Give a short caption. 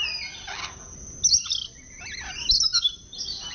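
A flock of rainbow lorikeets calls at close range: a dense run of shrill, short screeches and chatter, with brief lulls.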